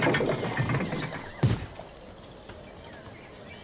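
A noisy stretch cut off by a single heavy thud, then faint bird chirps near the end.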